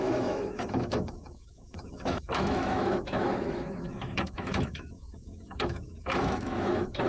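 Wooden cabinet drawers sliding in and out on their metal runners: several short rumbling slides, with sharp clicks and knocks as the drawers stop and the interlock hardware engages.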